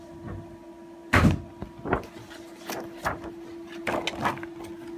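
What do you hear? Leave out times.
Steady hum of a binderhaus R50/14-DUO creasing and slot-punching machine running.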